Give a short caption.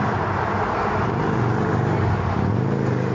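Busy street and crowd ambience: steady road traffic under the chatter of passers-by.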